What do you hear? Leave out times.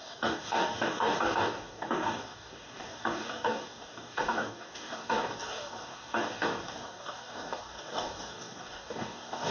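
Cooking sounds at a frying pan.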